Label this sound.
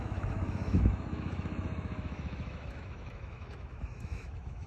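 vehicle engine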